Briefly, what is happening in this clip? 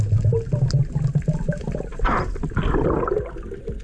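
Muffled underwater water noise from a swimming skin diver.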